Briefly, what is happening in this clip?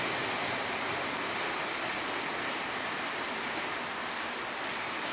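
Railway coaches rolling past over pointwork, their wheels clicking over rail joints.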